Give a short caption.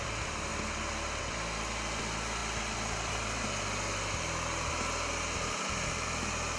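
Case IH STX385 Quadtrac tractor's diesel engine running steadily as the tractor drives past on its rubber tracks.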